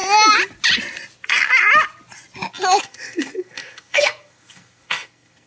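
Baby laughing in high, squeaky bursts that sound like a cat meowing. The bursts come thick and fast for the first three seconds or so, then thin to two short ones.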